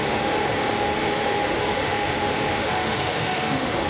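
Petrol pump dispensing fuel through the nozzle into a car's tank: a steady rushing hiss with a constant whine.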